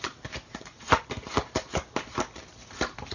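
Tarot cards being handled: a run of quick, irregular card snaps and taps, several a second, as cards are drawn from the deck and laid on the spread.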